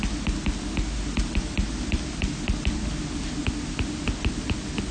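Stylus tapping and clicking on a tablet screen while handwriting: a run of faint, irregular ticks, about three a second, with a short pause a little past the middle.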